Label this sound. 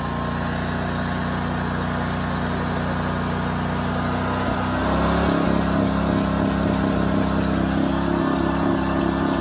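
engine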